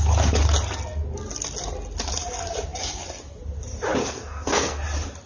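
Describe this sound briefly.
Cardboard firecracker packets being handled and shuffled.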